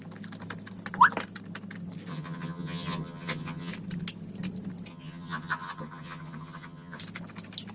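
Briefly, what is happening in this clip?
Close-miked chewing of a breaded red-bean croquette with whipped cream: many small soft clicks and crackles of mouth and crust, over a faint steady hum.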